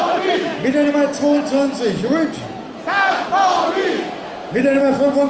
mainz: stadion am bruchweg - the city, the country & me: football stadium of fsv mainz 05, south stands
before the football match mainz 05 - hamburger sv, footbal fans of mainz 05, stadium commentator introducing the teams of hamburger sv and mainz 05
the city, the country & me: october 16, 2010
Mainz, Deutschland, 16 October 2010